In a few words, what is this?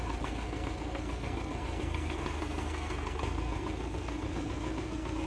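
tractor engine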